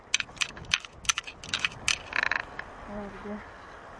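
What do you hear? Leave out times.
A bicycle rattling and clicking as it is ridden over a paved path, with irregular sharp clicks throughout.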